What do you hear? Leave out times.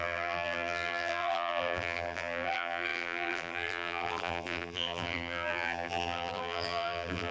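Basketball scrimmage sound in a large gym: indistinct voices of players calling out, with a basketball bouncing on the hardwood in sharp knocks, all echoing in the hall.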